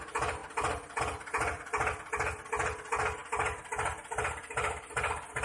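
Tractor engine idling, with a slow, regular thud about two to three times a second over a steady hum.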